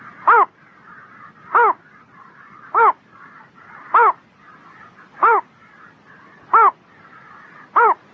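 A heron calling: a short, harsh, downward-arching call repeated at an even pace, about once every second and a quarter, seven times.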